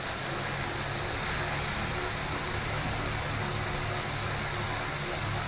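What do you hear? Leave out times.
Helicopter running on the ground with its turbine whining and its main rotor turning.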